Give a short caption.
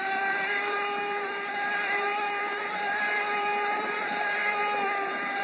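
Traxxas T-Maxx 2.5 RC truck's small two-stroke nitro engine buzzing at a high, fairly steady pitch with slight wavers in revs as the truck drives on gravel.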